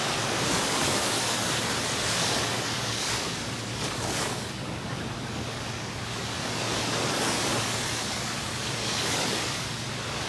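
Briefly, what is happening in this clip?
Small waves breaking and washing up on a sandy beach.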